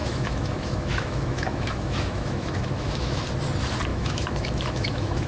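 A French bulldog biting and chewing kernels off a cob of corn held out to it: irregular crunching clicks throughout, over a steady low hum.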